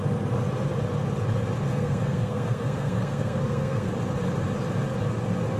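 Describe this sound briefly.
Steady low roar of a glassworks furnace, its burner and extraction hood running.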